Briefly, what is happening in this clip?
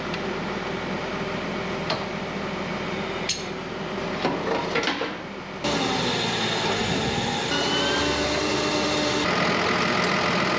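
Tractor engine idling steadily, with scattered sharp metallic clinks and knocks as a mower conditioner is hitched to the tractor's three-point linkage.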